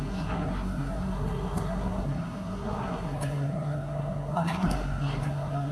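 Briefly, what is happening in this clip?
International 1455 tractor's diesel engine running at a steady speed.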